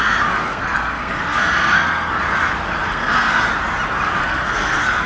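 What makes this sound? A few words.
crow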